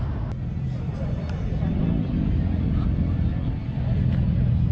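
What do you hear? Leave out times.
Harley-Davidson motorcycle engines running, a steady deep rumble, with crowd voices in the background.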